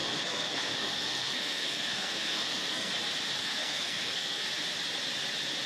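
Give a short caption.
Steady insect chorus: a shrill, unbroken high-pitched drone over an even hiss, holding the same level throughout.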